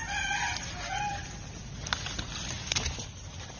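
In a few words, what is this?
rooster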